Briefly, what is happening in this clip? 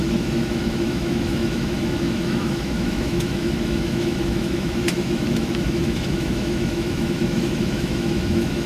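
Steady cabin noise inside a Boeing 737 on the ground after landing: engine and air-system noise, a low rumble under a steady hum, with a few faint ticks.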